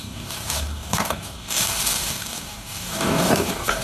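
Bubble wrap and plastic packaging crinkling as it is handled, with a few sharp clicks, one about a second in and two more near the end.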